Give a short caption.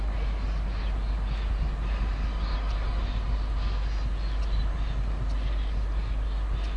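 Steam locomotive moving slowly with its train, heard from a distance as a steady noisy rumble with a deep low hum underneath.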